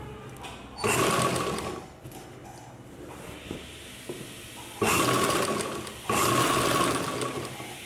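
Sewing machine stitching through layered cotton fabric in short runs, starting and stopping. There is one run about half a second in, a pause of a few seconds, then three runs close together near the end.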